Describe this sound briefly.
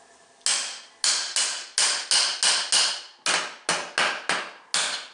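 Hammer strikes on wood, seating a wooden blank on the lathe's centre: a few scattered knocks.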